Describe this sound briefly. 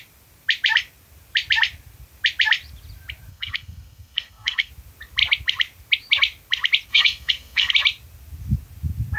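Quail (batair) calling.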